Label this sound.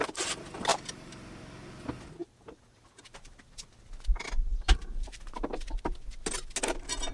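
chop saw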